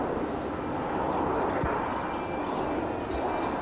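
Boeing P-8A Poseidon's twin CFM56 turbofan engines giving a steady jet noise as the aircraft passes low with its landing gear down. A brief low thump comes about one and a half seconds in.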